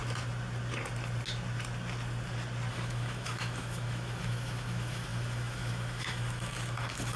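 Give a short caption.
Scattered soft clicks and paper rustles of glossy stickers being peeled off their sheet and pressed into a paper planner, over a steady low hum.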